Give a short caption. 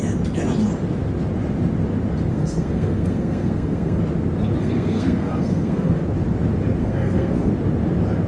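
A man speaking quietly into a microphone, not in English, over a steady low rumble of room noise.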